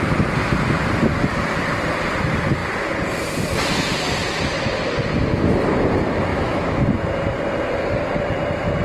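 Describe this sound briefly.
Alstom NS-16 rubber-tyred metro train running with a rushing rumble, its traction-motor whine falling in pitch as it slows.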